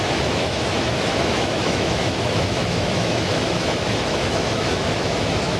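Class 33 diesel locomotive's Sulzer eight-cylinder engine running with a steady low drone, heard from inside the cab, mixed with the even rumble of the locomotive moving along the track.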